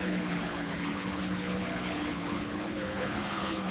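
Winged sprint cars' V8 engines running at speed around the track: a loud, steady engine drone, its pitch held nearly constant.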